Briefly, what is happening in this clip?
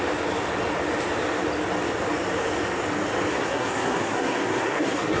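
Amtrak California Zephyr passenger train running at speed, heard from aboard: a steady rumble and hiss of wheels on the rails.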